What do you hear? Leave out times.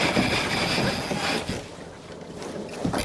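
Melges 24 sailboat tacking.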